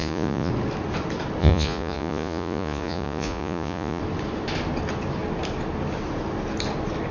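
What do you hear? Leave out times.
Close-up chewing of steak, with wet mouth clicks and smacks over a low steady room hum.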